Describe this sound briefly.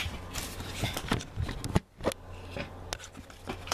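Handling noise from a hand-held camera being picked up and carried: rustling with scattered sharp clicks and knocks.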